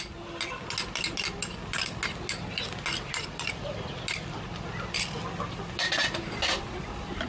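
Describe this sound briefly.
A spoon clinking and scraping against a small bowl in quick, irregular taps as thick sauce is scraped out of it onto rice in a wok.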